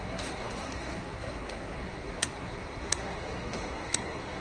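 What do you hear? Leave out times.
Kitchen shears snipping through the shell of a raw mantis shrimp.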